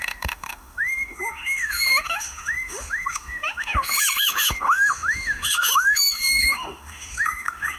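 Parrot chirping and whistling: a quick, continuous run of short rising-and-falling chirps, with bursts of shriller, louder calls around the middle and again near the end.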